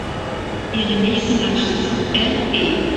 Hauptbahnhof Berlin - station walking, strolling around
Berlin Hauptbahnhof, main station, Tuesday later evening, strolling around through all layers, listening to trains of all sort, engines, people, squeaky escalators and atmospheres.
(SD702, Audio Technica BP4025)
22 February 2022, ~22:00